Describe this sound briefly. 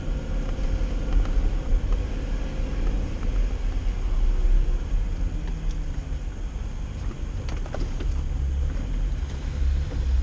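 Jeep engine and drivetrain running steadily as it crawls along an off-road trail, heard from inside the cab as a low rumble.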